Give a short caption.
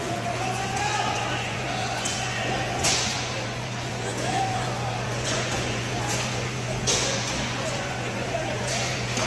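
Roller hockey play in an echoing indoor rink: sharp clacks of sticks and puck at irregular intervals over a steady low hum.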